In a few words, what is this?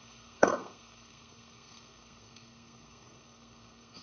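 measuring spoon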